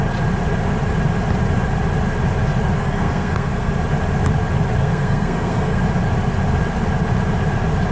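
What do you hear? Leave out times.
Steady low rumble with a constant hum, like an idling engine, and a few faint short knocks scattered through it.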